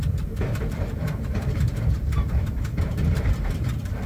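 Cab noise of a ChS4 electric locomotive: a steady low rumble with many small, irregular clicks and knocks over it.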